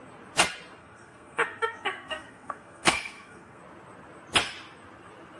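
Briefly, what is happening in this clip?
Indian ringneck parrot calling.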